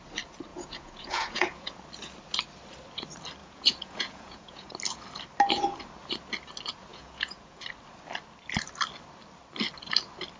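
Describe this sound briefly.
A person chewing food close to the microphone: a string of irregular, soft, wet mouth clicks.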